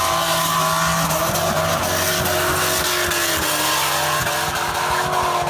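Drift cars' engines running at high revs, the pitch dipping and climbing again as the throttle is worked, over the squeal of tyres sliding sideways.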